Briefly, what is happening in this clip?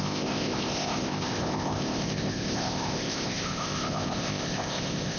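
BR Standard Class 4MT 2-6-4 tank steam locomotive standing with steam up, giving a steady hiss and rumble with no beats or pauses.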